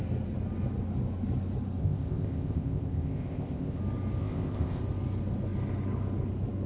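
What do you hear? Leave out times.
Boat engine running steadily.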